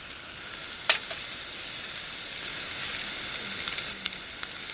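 Olive oil with rehydrated mushrooms and sun-dried tomatoes sizzling steadily in a pot on a backpacking stove. A sharp knock comes about a second in, and a few light ticks come near the end.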